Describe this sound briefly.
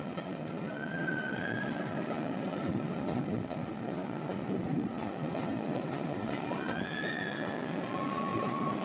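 Passenger coaches of a steam-hauled train rolling past over pointwork, with a steady rumble and wheels clicking over rail joints.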